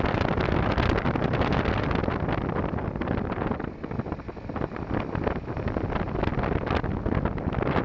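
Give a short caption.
Honda NC700 motorcycle on the move, mostly heard as heavy wind rushing over the helmet-mounted microphone, with the bike's running underneath.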